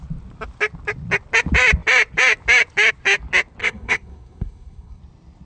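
Mallard duck call blown close by: a quick run of about fifteen loud quacks that builds and then trails off over some three and a half seconds. It is calling to a flock of ducks circling overhead.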